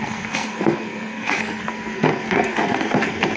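Cardboard router packaging being opened: the box's end flap worked open and the cardboard inner tray slid out, giving a string of irregular scrapes, crackles and light knocks.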